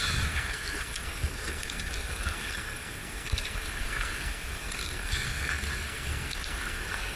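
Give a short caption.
Kayak paddle strokes dipping and splashing in calm river water.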